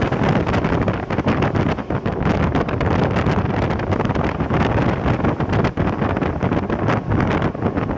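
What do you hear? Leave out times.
Wind rushing over the microphone with the steady rumble of a moving train, scattered with short sharp clicks.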